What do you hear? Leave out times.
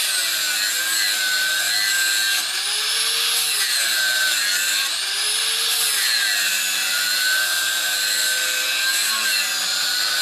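Electric angle grinder running with its abrasive disc grinding the steel edge of a lawn mower blade.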